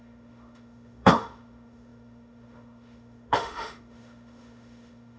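Two sharp knocks of kitchenware being handled at a kitchen sink and counter, about two seconds apart, the first the louder, over a low steady hum.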